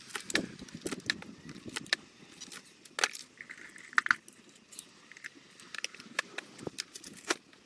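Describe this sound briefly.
Wooden sticks being snipped with long-handled cutters and handled on a workbench.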